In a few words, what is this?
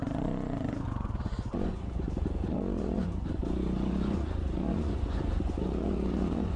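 dirt bike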